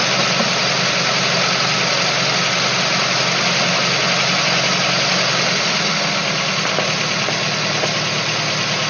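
Toyota four-wheel-drive truck's engine running steadily at low speed while the truck crawls over logs, with a few faint clicks about six and a half to seven and a half seconds in.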